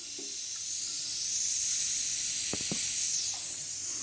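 Air hissing steadily out of the open bleed valve on a towel-rail radiator, a little louder in the middle: air trapped in the central-heating system escaping now that the system pressure has been topped up. Two light clicks about three seconds in.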